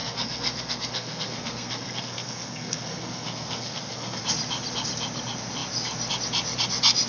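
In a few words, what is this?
dog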